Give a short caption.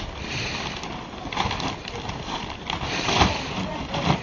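A shovel scraping and scooping into a heap of dry küspe feed.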